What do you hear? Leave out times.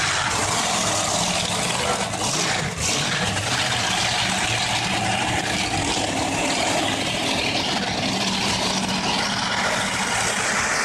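Monster truck engine running at low revs while the truck moves slowly across the lot.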